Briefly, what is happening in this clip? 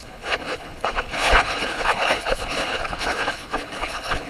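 Chest-mounted action camera jostling on a moving dog: fur and harness rubbing and scraping against the camera housing.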